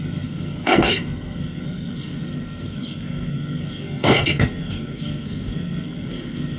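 Boiled potato chunks being put into a plastic blender bowl: two short bursts of knocking and clatter against the plastic, about half a second in and again about four seconds in.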